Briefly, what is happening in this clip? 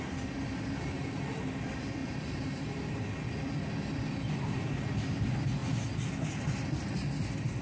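Railroad tank cars of a unit oil train rolling steadily past, a continuous rumble of steel wheels on rail.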